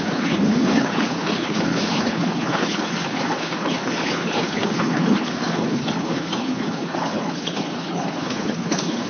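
Water pouring and swirling down the PVC standpipes of a Bean Animal aquarium overflow, a steady rushing gurgle with many small splashes. The trapped air has just blown out of the siphon line, so the water level in the overflow box is starting to drop.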